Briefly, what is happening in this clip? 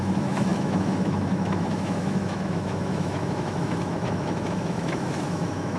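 Boat engine running steadily while under way, a low even drone heard from inside the wheelhouse.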